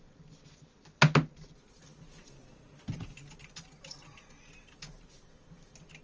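Cardboard trading-card boxes being handled: light taps, clicks and scraping, with a sharp knock about 1.1 s in and a dull thump a little over 2.5 s in as a box is set down on the table.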